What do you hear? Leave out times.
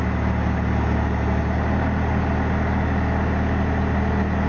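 New Holland skid steer's diesel engine running steadily at a constant speed while it powers a Bradco 609 backhoe attachment whose boom and bucket are being worked by hand levers.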